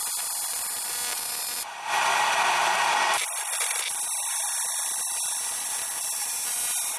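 TIG welding arc hissing and buzzing steadily while a small vacuum barb is welded onto an aluminium pipe. The arc breaks off briefly about two seconds in and again near the end.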